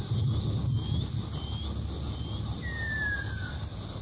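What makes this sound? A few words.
bird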